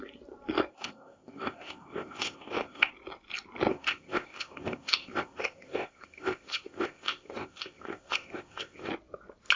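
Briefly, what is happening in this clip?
Close-miked eating.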